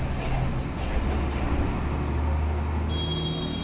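A steady low rumble, strongest a little past the middle, with rough rustling in the first couple of seconds as a full-face motorcycle helmet is pulled on over the head. Faint high steady tones come in near the end.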